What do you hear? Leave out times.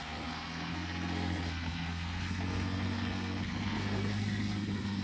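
New Holland 110-90 tractor's diesel engine running hard under heavy load, a steady low drone, as it tows a loaded trailer through mud.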